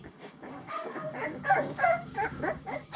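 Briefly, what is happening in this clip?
A litter of three-week-old American Bully puppies whimpering and squealing: many short, high calls overlapping.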